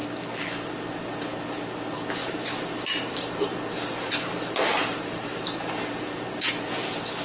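Fork and knife clinking against plates and a metal serving platter: a handful of sharp clicks, the loudest about four and a half seconds in, over a faint steady hum.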